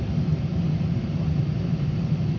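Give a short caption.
Steady rumble inside the cockpit of a Cessna Citation XLS business jet on final approach: airflow over the fuselage and its twin turbofan engines, holding an even level.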